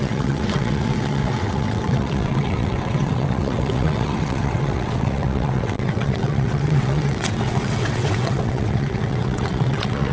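Boat engine running steadily with a low, even hum, with a few faint ticks.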